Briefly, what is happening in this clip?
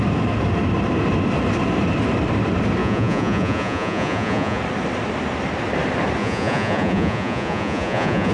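ITX-Cheongchun electric multiple unit pulling into the station and rolling past the platform close by, wheels running on the rails.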